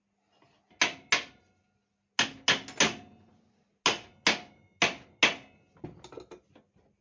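Hammer blows on steel tubing, ringing metallically: about ten sharp strikes in quick pairs and clusters, then a few lighter taps near the end.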